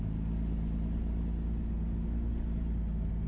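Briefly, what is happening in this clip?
Diesel engine of a triaxle dump truck hauling a pup trailer loaded with dirt, running steadily as it drives along a dirt road.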